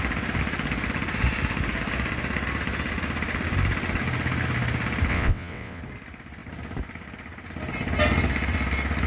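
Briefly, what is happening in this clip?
An engine running steadily with a low rumble.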